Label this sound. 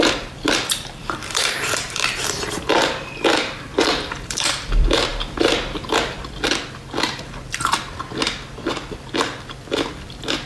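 chewing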